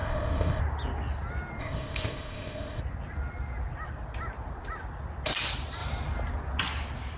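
A single air rifle shot: a sharp crack about five and a half seconds in, then a fainter crack a little over a second later.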